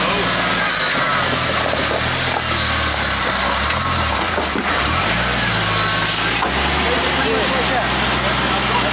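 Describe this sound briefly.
A rock-crawling Jeep's engine running at low revs under load, its pitch rising and falling several times as the throttle is worked over the boulders.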